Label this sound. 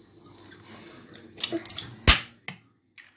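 egg on bowl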